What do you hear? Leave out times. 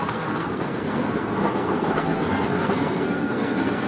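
Spinning Chinese yo-yo (diabolo) whistling.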